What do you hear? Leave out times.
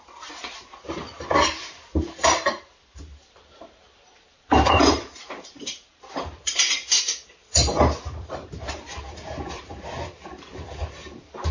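Knocks, clicks and rubbing as equipment is handled and set up on a wooden shelf, including a bar clamp being fitted to the shelf edge.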